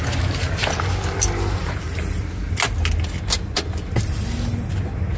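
Car keys jingling and clicking at the ignition, with a run of sharp clicks about three seconds in, over a steady low rumble.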